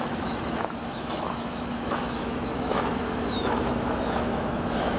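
The V8 engine of a 2009 Chevrolet Avalanche idling with a steady low rumble, with footsteps crunching on gravel about every second and small high chirps above.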